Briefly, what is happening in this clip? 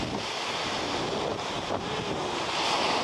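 Shorebreak waves washing onto the beach, with wind buffeting the microphone.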